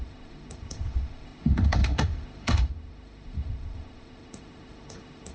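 Computer keyboard being typed on: a quick run of a few keystrokes about one and a half to two and a half seconds in, the last one the loudest, entering the word "THE", followed by a few fainter ticks.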